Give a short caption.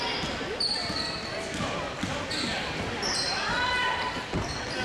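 Gym crowd noise during a high school basketball game: many spectators talking and calling out, with a basketball being dribbled and sneakers squeaking on the hardwood court. The sound echoes in a large gymnasium.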